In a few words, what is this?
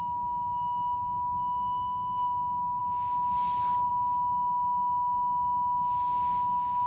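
loudspeaker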